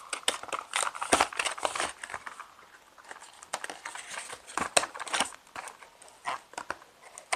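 Mouse packaging being handled by hand: irregular crinkles, clicks and light taps as fingers work at the tray holding the mouse.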